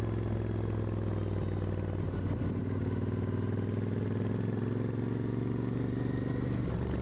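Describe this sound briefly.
Royal Enfield Interceptor 650's 648 cc parallel-twin engine and exhaust running steadily on a downhill ride, heard from the rider's seat. The note rises and falls with the throttle, with several brief dips in the revs that pick straight back up.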